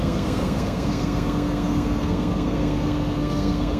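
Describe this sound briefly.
JCB 3DX backhoe loader's diesel engine running under load as it digs and dumps soil, with a steady whine that comes and goes.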